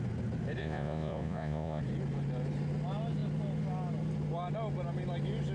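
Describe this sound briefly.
Twin-turbo, carbureted Chevy S10 engine heard from inside the cab under acceleration.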